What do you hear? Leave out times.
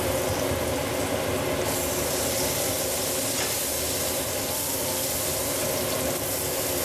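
Onions, spices and chopped tomatoes sizzling in a frying pan and being stirred with a metal spatula, over a steady mechanical hum.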